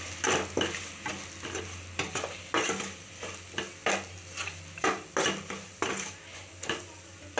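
Metal spoon stirring onions and spice powders in a steel pan, clinking and scraping against the pan about once or twice a second over a light sizzle of frying oil. The masala is being sautéed in the oil.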